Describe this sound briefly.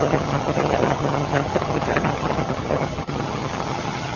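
Wind buffeting the microphone over a boat's 50 hp Yamaha outboard motor running underway.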